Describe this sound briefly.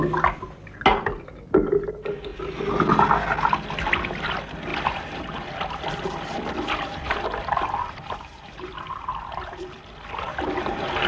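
Tap water running into a washbasin while hands splash and wash in it.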